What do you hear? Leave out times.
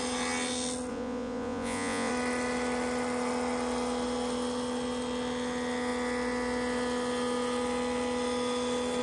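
Jointer running with a steady motor hum as its cutterhead planes a pine board in repeated passes.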